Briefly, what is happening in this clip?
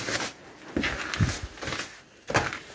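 Irregular scuffs, rustles and knocks of a person moving about and handling things while searching for a tool case, in short bursts with quieter gaps.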